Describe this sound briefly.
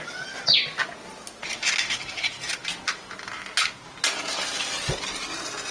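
Hands working sweet-bread dough in a plastic bowl: scattered soft knocks and clicks.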